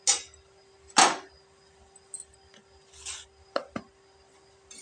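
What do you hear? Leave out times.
A flat spatula scraping and knocking against a tawa as a paratha is pressed on the griddle, in about seven short strokes.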